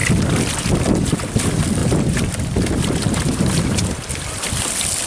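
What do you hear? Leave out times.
Water splashing and pouring off a nylon cast net as it is hauled out of a pond, with wind buffeting the microphone.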